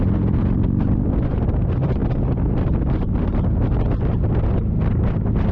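Wind buffeting the microphone of a motorcycle riding at speed, with the bike's engine droning steadily underneath.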